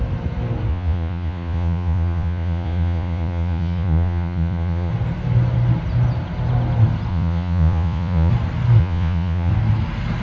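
John Deere 8400i self-propelled forage harvester chopping grass alongside a John Deere tractor pulling a silage trailer: a steady low engine drone that rises and falls a little in level.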